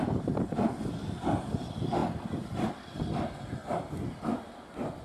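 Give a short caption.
Steam locomotive pulling away.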